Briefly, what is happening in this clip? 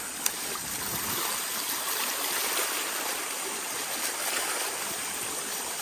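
Small waves of shallow sea water lapping and splashing against a concrete seawall and the rocks at its foot, coming in gentle surges.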